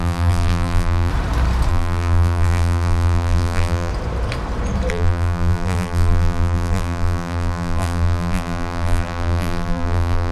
all the mornings of the ... - feb 7 2013 thu
Maribor, Slovenia, 7 February 2013, 07:40